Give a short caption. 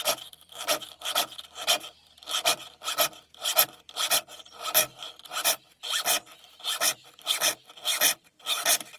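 Hand sharpening of a vintage Sorby of Sheffield dovetail saw.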